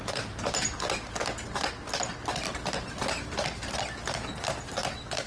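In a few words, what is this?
horse hooves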